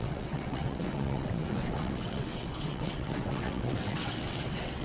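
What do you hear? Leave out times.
Container flat wagons of a freight train rolling past close by: a steady rumble of steel wheels on the rails with a running clatter of clicks from the wheels.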